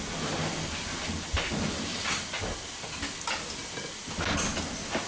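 Knife and fork carving a freshly roasted duck: a handful of sharp crackles and scrapes as the blade cuts through the crisp skin and meets the plate, the loudest about four and a half seconds in, over a steady low hiss.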